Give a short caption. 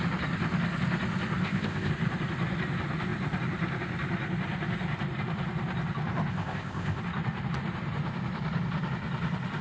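Chrzanow Ferrum 0-6-0T steam tank locomotive hauling a passenger train past at a distance: a steady rumble of the engine working and the coaches running on the rails.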